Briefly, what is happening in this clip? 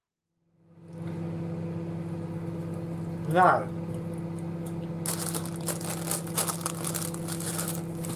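A steady low hum.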